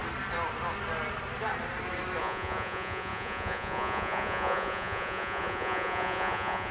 Castle Donington, UK - British Motorcycle Grand Prix 2003 ... 125 ...
British Motorcycle Grand Prix 2003 ... 125 qualifying ... one point stereo to minidisk ... time approx ... commentary ...
Derby, UK, 11 July 2003